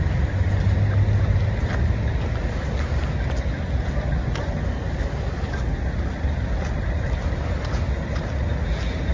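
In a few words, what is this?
road traffic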